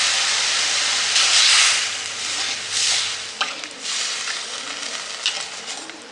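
Hot oil and fried spice paste in a metal kadhai sizzling as water is poured in. The sizzle is loudest about one and a half seconds in, then fades while a slotted spatula stirs the thinning curry, with a few light taps against the pan.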